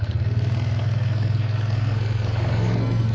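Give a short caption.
A motor vehicle's engine runs with an even, fast pulse.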